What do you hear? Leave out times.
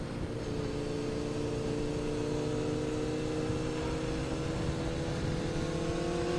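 Honda CBR600F4i's inline-four engine heard on board at part throttle, with wind rushing past.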